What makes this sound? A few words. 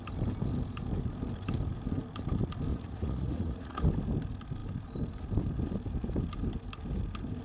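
wind noise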